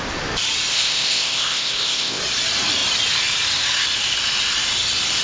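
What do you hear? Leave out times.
Water spraying hard from a brass hose nozzle onto a yellowtail and the wooden chopping block, washing off the blood.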